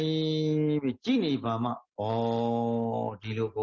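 A man's voice chanting a Buddhist recitation: long syllables held at a steady pitch, each about a second or more, with short breaks and a few quicker gliding syllables between them.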